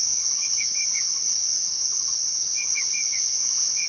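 Steady high-pitched insect drone, over which a bird gives three short phrases, each of two or three quick down-slurred notes.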